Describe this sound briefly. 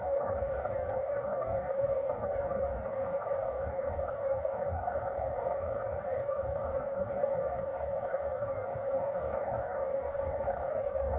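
Mountain stream current heard underwater: a steady rushing noise with a fine crackle of bubbles and turbulence over a low rumble.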